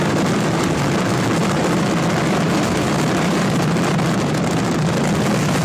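A steady rushing background noise with no separate events and no clear pitch.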